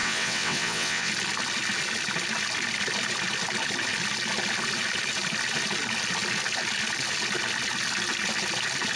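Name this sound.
hiss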